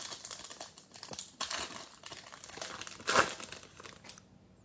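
Foil wrapper of a 2020 Panini Select football card pack crinkling as it is torn open by hand. The loudest rip comes about three and a half seconds in, and the crinkling stops shortly before the end.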